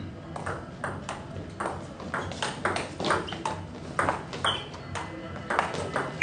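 Table tennis rally: the celluloid ball clicking back and forth off the rubber-faced bats and the table top. It is a long run of sharp clicks, about three or four a second, starting about half a second in.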